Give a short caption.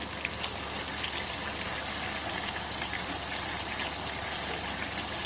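Chicken karahi gravy simmering in a wok, a steady bubbling hiss.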